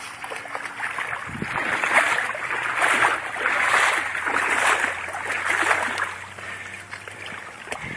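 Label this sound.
wading footsteps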